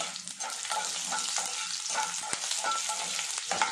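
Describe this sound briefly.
Dried red chillies, a green chilli and cumin seeds frying in a little hot oil in a pan: a steady sizzle with crackling, the tempering stage of a chutney.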